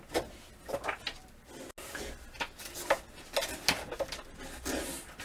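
Sheets of heat transfer vinyl being handled, with soft, irregular crinkling and rustling.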